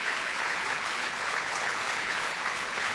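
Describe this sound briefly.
Large audience applauding in a long ovation.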